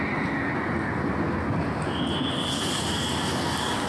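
Outdoor city background noise: a steady low rumble, with a faint high steady whine and a rise in hiss coming in about two seconds in.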